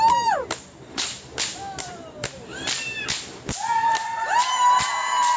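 Whips cracked in rapid succession, about two to three sharp cracks a second, coming faster toward the end. A high held tone sounds under the cracks over the last two seconds.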